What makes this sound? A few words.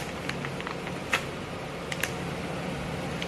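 plastic packaging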